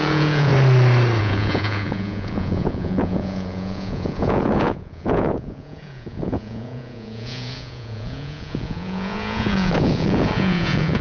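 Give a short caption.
Rally car engine being driven hard, its pitch rising and falling several times with throttle and gear changes.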